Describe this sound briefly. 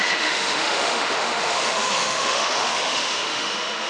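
Jet airliner engine noise.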